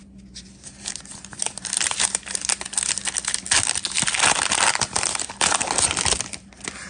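A foil trading-card pack wrapper being torn open and crinkled by hand. It crackles in quick, dense bursts from about half a second in, loudest in the middle, and dies away about a second before the end.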